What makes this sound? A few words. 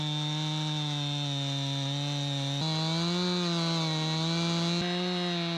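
chainsaw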